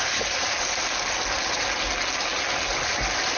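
Tomato-based sauce with vegetables sizzling and bubbling in a frying pan, a steady hiss with fine crackle.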